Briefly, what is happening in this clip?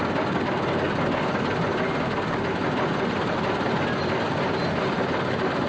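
Diesel engines of double-decker buses idling and running at a bus stop, a loud steady sound with no breaks.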